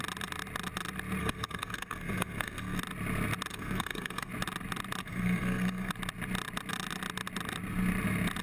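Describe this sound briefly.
KTM trail bike engine running under way on a dirt forest track, its revs rising and easing again and again as the rider works the throttle.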